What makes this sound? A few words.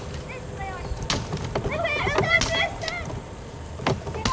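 clicks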